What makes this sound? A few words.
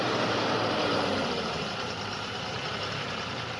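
truck engine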